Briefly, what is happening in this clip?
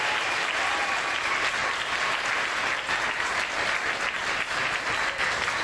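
A large audience applauding, many hands clapping steadily and loudly.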